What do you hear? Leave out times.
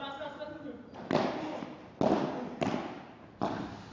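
A padel rally.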